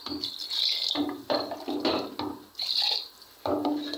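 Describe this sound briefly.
Water poured from a plastic bowl into a pot of curry, splashing in several separate pours, with a wooden spoon stirring through the liquid.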